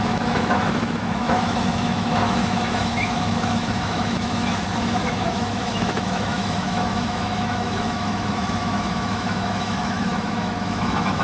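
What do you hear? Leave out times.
Hitachi hydraulic excavator's diesel engine running steadily while the machine digs and swings its bucket of soil.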